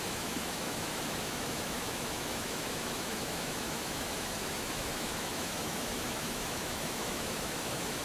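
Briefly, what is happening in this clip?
Small waterfall spilling down a rock face into a shallow rocky pool: a steady, even rush of falling water, hissy rather than deep.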